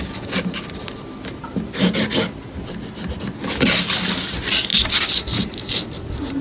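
Pencil drawing on paper in several short, faint scratching strokes, some drawn along a plastic ruler, which is shifted across the sheet between strokes.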